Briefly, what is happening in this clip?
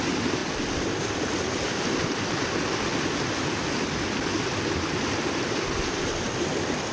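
A rocky mountain stream rushing steadily over boulders through whitewater riffles.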